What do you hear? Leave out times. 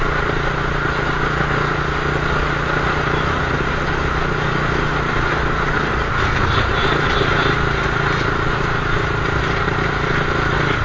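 Suzuki Raider 150 carburettor motorcycle engine running under way, its note stepping up and down in pitch several times as throttle and gears change, with steady wind and road hiss.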